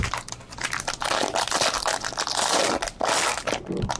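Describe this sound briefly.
A foil trading-card pack wrapper being crinkled and torn open by hand.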